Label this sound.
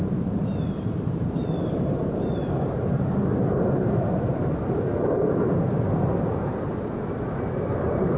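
engine drone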